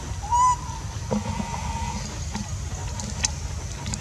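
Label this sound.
animal call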